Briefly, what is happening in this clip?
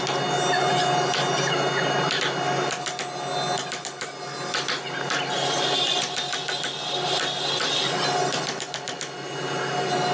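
Wood chisel being struck in quick runs of light, sharp taps as it cuts a notch into a hardwood board, over a steady background hum.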